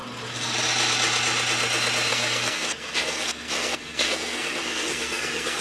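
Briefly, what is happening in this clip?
Scroll saw running and cutting a plywood gear blank along a paper template: a steady motor hum with the rasp of the reciprocating blade.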